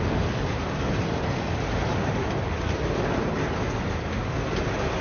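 Freight train of autorack cars rolling past, the steel wheels on the rails making a steady noise.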